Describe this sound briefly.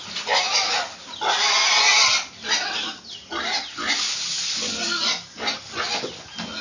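Pigs calling over and over in short, high-pitched cries at feeding time.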